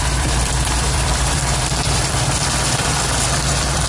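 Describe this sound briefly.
Pork and kimchi sizzling in a frying pan, a steady fine crackle over a low steady hum.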